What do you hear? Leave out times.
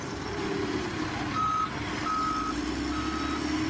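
Heavy diesel engines of road-building machinery, a road roller and a motor grader, running steadily.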